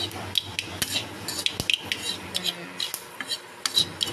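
Spatula scraping and knocking against a kadhai while panch phoron seeds crackle and pop in hot oil, a scatter of sharp clicks over a low steady hum.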